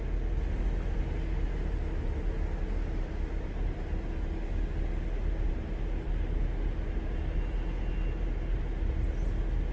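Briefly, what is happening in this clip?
Car driving at a steady speed: a constant low rumble of engine and road noise with a steady hum.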